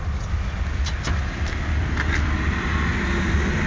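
Loud, steady low rumble with a hiss over it and a few faint clicks.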